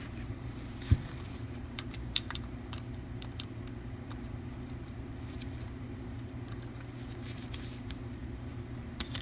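Small metallic clicks and ticks of snap ring pliers working at an internal snap ring in the end of a steering damper body, with one low knock about a second in and a pair of sharper clicks near the end, over a steady low hum.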